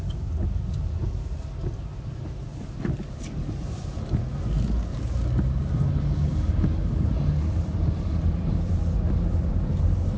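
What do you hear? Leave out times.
Steady low rumble of a car's engine and tyres on a wet road, heard from inside the cabin.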